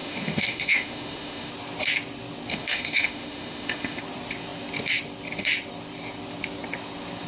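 Kitchen knife chopping potato on a cutting board: a string of irregular sharp knocks as the blade goes through and strikes the board, some coming in quick pairs.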